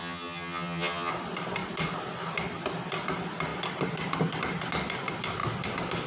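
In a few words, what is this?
spoon stirring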